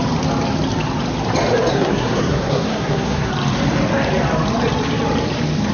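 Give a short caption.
Small indoor rock waterfall fountain: water trickling and splashing down stacked slate stones into a pool, a steady, unbroken sound.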